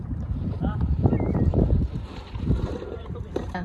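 Wind buffeting the phone's microphone in uneven gusts, with a few faint voices now and then.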